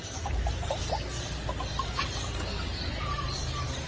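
Water glugging out of the narrow inlet nozzle of a two-stroke motorcycle power box (resonator) into a glass measuring cylinder, a run of short glugs mostly in the first couple of seconds.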